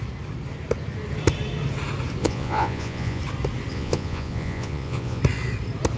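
Boxing gloves punching focus mitts during pad work: a series of short, sharp smacks at irregular intervals, roughly one every half-second to second.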